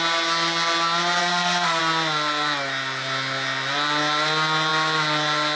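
DeWalt 20V XR cordless random orbital sander running free in the hand, a steady motor hum with a clear pitch. About one and a half seconds in, the pitch drops for over a second and then rises again as the speed setting is changed, and the motor cuts off at the very end.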